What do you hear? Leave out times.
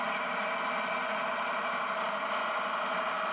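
Ford tractor engine running steadily while powering a one-row International Harvester corn picker picking ear corn, engine and picker machinery sounding together.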